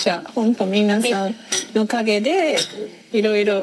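People speaking, with wine glasses clinking together in a toast.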